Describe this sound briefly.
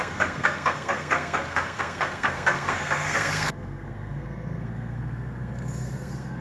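Car engine running with road noise from inside a slowly moving car.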